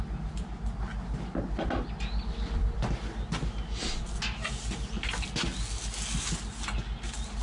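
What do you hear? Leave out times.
Irregular light knocks and clicks from handling a can of thick concrete paint and its tools, over a low steady hum, with a few faint bird chirps.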